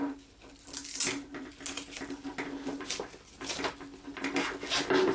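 Agilite K19 plate carrier being handled and its straps adjusted: irregular rustling of nylon webbing with scrapes and small clicks from its buckles and hardware.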